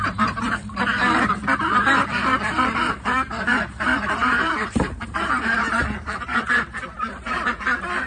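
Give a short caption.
Domestic ducks quacking loudly and almost without a break, a dense chorus of honking calls.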